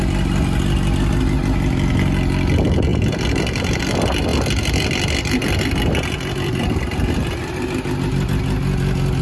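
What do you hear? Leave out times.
Honda CB400 Super Four VTEC Spec III's inline-four engine idling through an RPM aftermarket full exhaust system.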